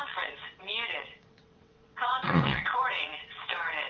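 A voice heard over a telephone line: thin speech with everything above the voice range cut off, in two short stretches with a pause between them. A faint steady tone runs underneath.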